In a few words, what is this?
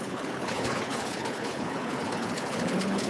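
garbage truck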